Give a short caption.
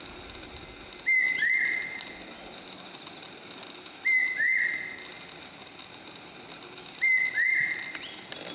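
Hawk-cuckoo calling.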